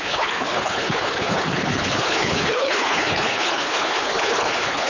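Water rushing and splashing past the hull of a moving boat on choppy water, with wind buffeting the microphone. A brief pitched squeak comes about three seconds in.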